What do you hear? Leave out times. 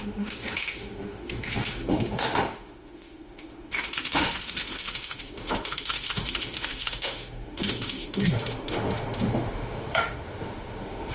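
Metal clicks and clinks of a stainless-steel garlic press being squeezed and handled over a ceramic plate.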